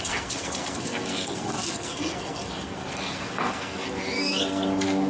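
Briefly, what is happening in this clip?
Puppies.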